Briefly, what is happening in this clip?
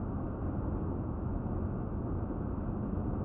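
Steady road noise from a Toyota Tacoma pickup driving at highway speed, heard from a dashcam in the cab: a low, even rumble of tyres and engine.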